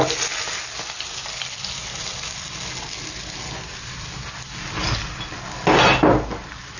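Hot oil sizzling steadily in a frying pan as the last pieces of floured sea bass are lifted out; the sizzle grows quieter over the last few seconds. A short louder noise comes about six seconds in.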